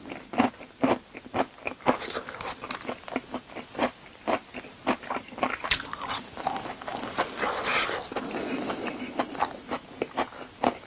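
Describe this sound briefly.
A person chewing and biting food close to a lapel microphone, eating a Chungmu gimbap meal with its spicy squid side dish. The sound is a steady run of wet mouth sounds and sharp clicks.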